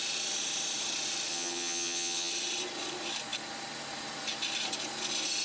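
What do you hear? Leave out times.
DL 300 profile knife grinder's wheel grinding the wavy profile of a steel moulder knife under coolant spray, over a steady motor hum.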